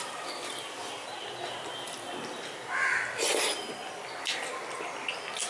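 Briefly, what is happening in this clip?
Eating by hand from a steel plate: wet squelching as fingers mix rice into lentil dal, with mouthfuls of chewing and sharp clicks of fingers against the plate.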